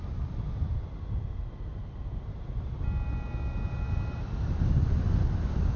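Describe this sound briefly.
Wind rushing over an action camera's microphone in flight, with a paragliding variometer beeping over it.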